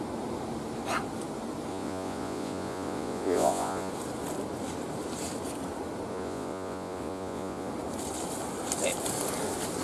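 Steady wind-like outdoor noise, with bush foliage rustling as snake tongs work a snake out of the branches and a brief vocal sound about three and a half seconds in.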